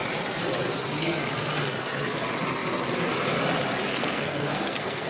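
Steady hubbub of a busy exhibition hall: distant voices blending into a continuous din, with a light mechanical whirr running through it.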